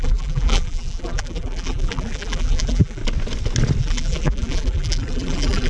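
Mountain bike rattling over rough rock and cobblestones: repeated sharp knocks and clatter from the tyres, chain and frame over a steady low rumble.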